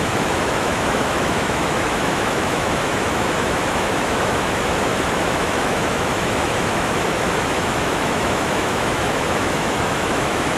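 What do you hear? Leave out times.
Mountain waterfall pouring over rock boulders: a steady, unbroken rush of falling water.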